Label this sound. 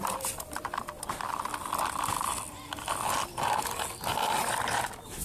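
toy cars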